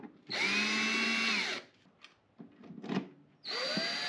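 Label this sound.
drill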